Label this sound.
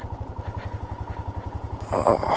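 motorcycle engine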